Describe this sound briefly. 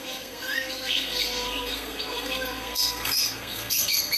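Parrots squawking.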